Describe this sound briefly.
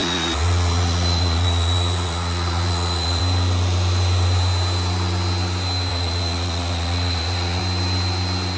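Porter-Cable 7424XP dual-action polisher with an orange foam pad running on car paint, polishing at its top speed setting.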